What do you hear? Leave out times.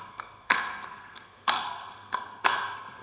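Flamenco footwork (zapateado).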